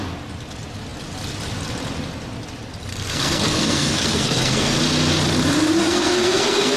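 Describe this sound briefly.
Chevrolet modified 4x4 pulling truck's engine idling on the starting line.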